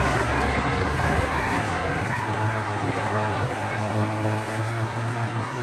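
Steady background traffic rumble with a continuous low hum, and faint crinkling of the cellophane wrapper around the pastry.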